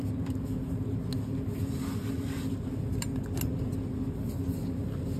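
Steady low machinery hum of a supermarket aisle, with a few faint clicks as grave candles are handled on the shelf.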